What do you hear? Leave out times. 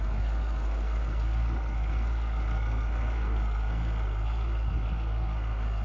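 Ford LT8000 truck engine running.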